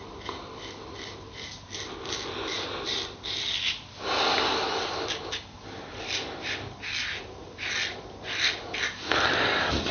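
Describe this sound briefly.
1966 Gillette Superspeed double-edge safety razor with a new blade scraping through lathered stubble.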